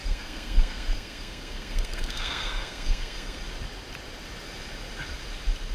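Wind buffeting the action-camera microphone in uneven low gusts over the steady wash of surf on the beach, with a brief louder rush of breaking water about two seconds in.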